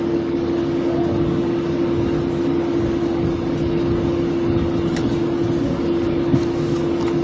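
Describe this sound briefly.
A steady hum at one constant pitch over a wash of background noise.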